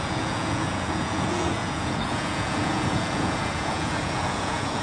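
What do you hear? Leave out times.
Parrot Anafi quadcopter's propellers buzzing steadily as it hovers overhead, a faint hum under a steady hiss, its pitch wavering slightly.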